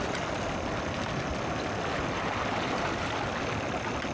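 Steady wash of sea water against shoreline rocks, with wind on the microphone and a few faint clicks.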